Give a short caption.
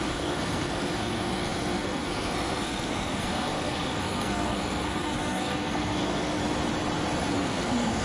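CNC router cutting cell cast acrylic sheet, a loud steady rushing machine noise from the spindle and dust extraction.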